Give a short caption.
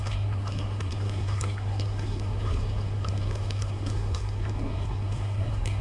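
A puppy chewing and crunching a raw chicken wing, with scattered wet clicks and crunches in irregular clusters. A steady low hum runs underneath.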